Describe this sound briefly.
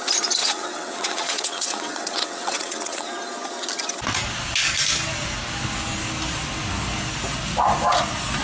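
Tin snips cutting thin galvanized steel sheet: a series of sharp, crunchy snips and clicks.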